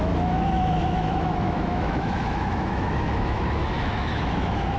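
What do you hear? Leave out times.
Go-kart engine racing at high revs.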